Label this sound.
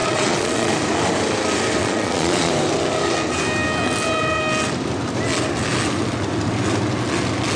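demolition derby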